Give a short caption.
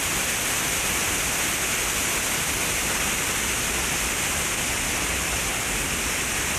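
Steady rushing road noise from a GAZ-31029 Volga driving along a gravel road: tyres on gravel and wind, with no clear engine note standing out.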